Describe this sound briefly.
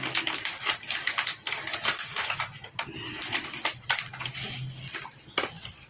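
A sheet of white paper being folded and creased by hand: irregular crinkling and rustling with many sharp little clicks as folds are pressed down.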